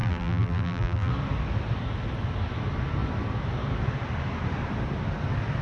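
Distant rumble of an Airbus A330-200's two Rolls-Royce Trent 700 engines at takeoff power as the airliner climbs away, a steady low roar slowly fading.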